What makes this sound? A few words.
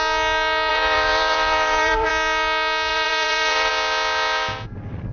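train horn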